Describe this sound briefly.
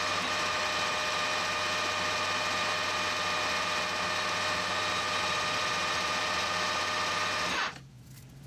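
Metal lathe spinning up.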